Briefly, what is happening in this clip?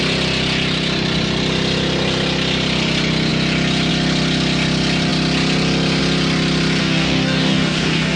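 Engine of a motorised outrigger boat (bangka) running steadily under way, loud and close, with a hiss of wind and water spray over it.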